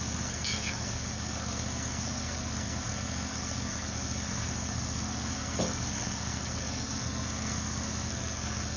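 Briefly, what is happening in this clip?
Norwood LumberMate LM29 portable bandsaw mill's engine idling steadily, with a couple of faint knocks.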